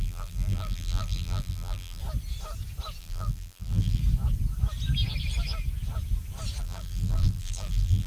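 Flock of geese honking, a dense chorus of overlapping calls, over a low rumble. A short high songbird trill comes in about four and a half seconds in.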